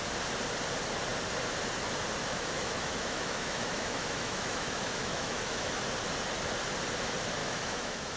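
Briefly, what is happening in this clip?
Brugent river in flood, muddy water rushing and churning over boulders and a low fall, a loud, steady rush of white water.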